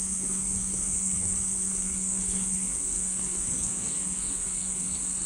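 Steady high-pitched drone of cicadas in the trees, with a low rumble of wind on the moving microphone. About three and a half seconds in, a bird gives five quick chirps.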